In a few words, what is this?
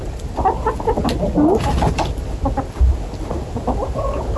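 chickens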